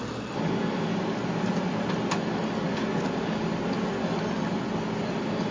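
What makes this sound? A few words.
machinery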